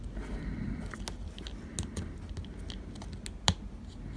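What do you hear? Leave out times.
Small plastic clicks and taps as a figure's feet are pushed and scraped against the pegs of its plastic display stand without clicking into place.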